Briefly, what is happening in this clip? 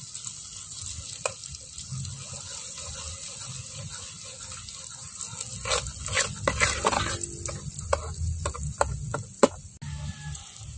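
Chopped ingredients hit hot oil in an aluminium pot and sizzle loudly.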